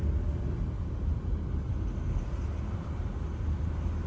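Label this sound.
vehicle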